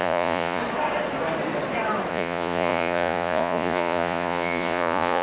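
Many people's voices chattering in a large hall, with dogs barking and yipping now and then.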